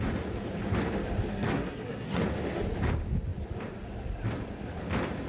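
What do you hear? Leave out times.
Rail-riding hi-rail truck running along jointed track.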